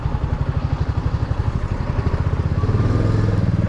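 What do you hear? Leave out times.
Motorcycle engine running at low speed with a steady, even pulsing beat.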